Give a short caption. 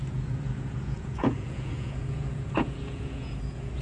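Steady low mechanical hum, like a motor running.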